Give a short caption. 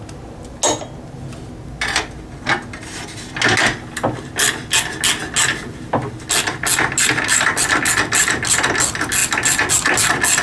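Hand-tool work on metal parts: scattered clinks and knocks.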